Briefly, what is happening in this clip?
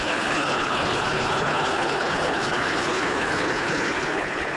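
A Ford Super Duty tow truck towing two Suburbans in a chain drives slowly past on a gravel road.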